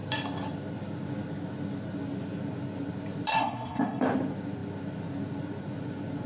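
A utensil clinking against a ceramic plate: one light clink, then three sharper clinks in quick succession about three seconds in, over a steady low background hum.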